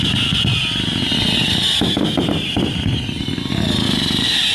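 Aerial fireworks going off: a string of sharp bangs and pops from bursting shells over a loud, high screaming whistle that slowly falls in pitch, breaks off and starts again about four seconds in.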